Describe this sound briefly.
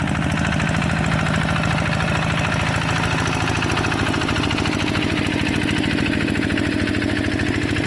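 Single-cylinder diesel engine of a two-wheel hand tractor running steadily under load as it drags a leveling board through flooded paddy mud, with a fast, even beat of firing strokes.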